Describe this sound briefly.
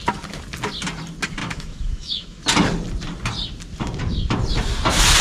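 Pigs grunting and rooting.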